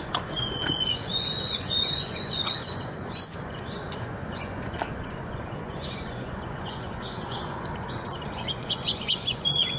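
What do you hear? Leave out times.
Small songbirds chirping and trilling in repeated high runs.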